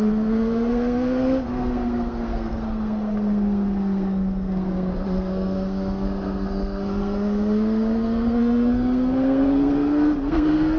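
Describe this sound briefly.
BMW S1000RR inline-four engine running through an aftermarket Akrapovič exhaust under hard riding. It rises in pitch through the gears with short drops at the shifts.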